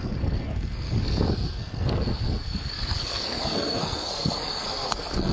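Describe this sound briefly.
Strong wind buffeting the microphone, loud and steady, over waves washing against the jetty's rocks.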